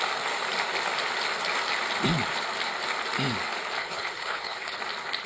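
Audience applauding steadily, with two brief calls from a voice about one and a half and three seconds in.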